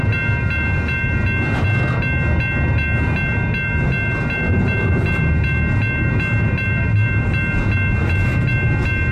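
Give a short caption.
Intermodal freight train of container well cars rolling past at street level: a steady rumble of wheels with scattered clicks over the rail joints. A steady high-pitched ringing is held throughout.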